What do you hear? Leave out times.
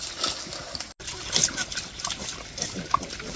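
Wild boars feeding among chickens: grunts and the crisp clicks of chewing and pecking, with short chirpy calls from the poultry.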